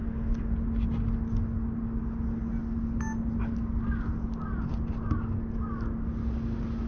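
A crow cawing four times in a quick series, after a single shorter call just before, over a steady low hum.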